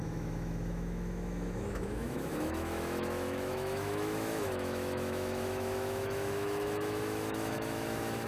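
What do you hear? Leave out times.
Drag-race car engine running loud and revving, its pitch climbing and dropping several times.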